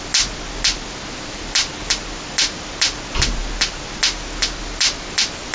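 Small high-voltage sparks snapping at the clip leads of a capacitor charged through two diodes from a bifilar pancake coil at resonance: about fifteen sharp snaps at an irregular two or three a second. Each snap is the capacitor discharging across the gap before it charges up again.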